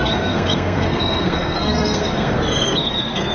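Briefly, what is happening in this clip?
Steel wheels squealing against the rails: a loud, steady high screech with wavering tones as a rail-mounted cleanup machine moves along the track.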